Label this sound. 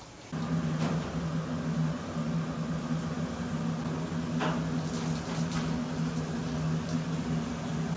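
running water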